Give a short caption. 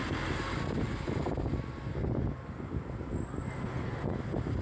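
Double-decker buses running past in street traffic, a steady low diesel engine rumble with passing-vehicle noise.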